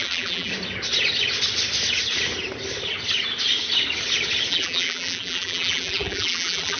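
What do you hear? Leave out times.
Flock of budgerigars (parakeets) chirping and warbling without a break, many birds overlapping in a dense chatter.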